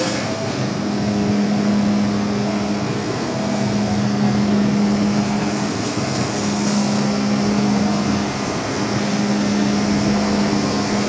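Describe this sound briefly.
MTR M-Train metro car running through a tunnel, heard from on board.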